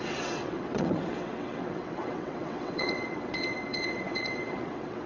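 Microwave oven keypad beeping as its control-panel buttons are pressed to set the cooking time: four short, high, single-pitched beeps in quick succession about two and a half seconds in, and one more near the end. A click comes about half a second in.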